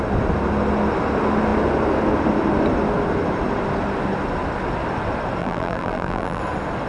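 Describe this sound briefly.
City street traffic at a stop: vehicle engines idling and running in a steady din.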